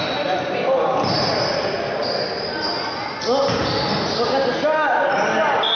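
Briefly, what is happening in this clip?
A basketball bounces and is dribbled on a gym floor, with sneakers squeaking and players and spectators shouting in a large, echoing gym.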